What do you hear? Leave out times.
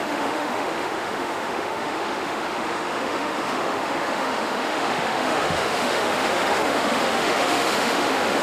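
Sea waves breaking and washing up the beach.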